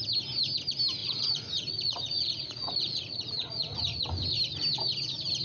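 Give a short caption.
Aseel chicks peeping steadily, many rapid high peeps overlapping, with a hen clucking now and then beneath them.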